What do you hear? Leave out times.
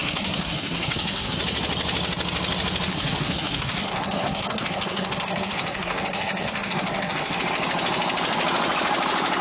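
Old stationary diesel engine running steadily with a fast knocking beat, driving a belt-driven irrigation water pump.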